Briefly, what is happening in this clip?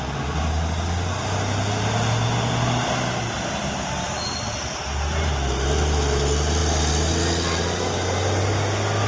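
Heavy diesel trucks driving past close by, their engines running with a pitch that rises and falls as they pull away and change gear.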